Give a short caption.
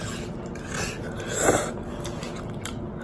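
A person chewing and biting food.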